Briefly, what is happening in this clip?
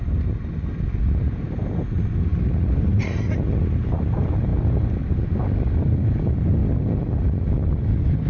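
Steady low rumble of a moving vehicle with wind buffeting the microphone, as when riding at night.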